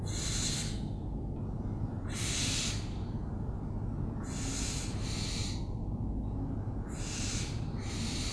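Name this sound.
owl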